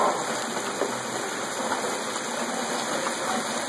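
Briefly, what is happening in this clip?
Rain falling steadily in a storm, an even hiss that does not let up.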